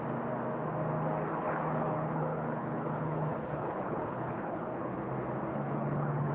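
Jet engines of an Emirates Boeing 777 landing, heard across the airfield as a steady rushing noise with a low hum underneath.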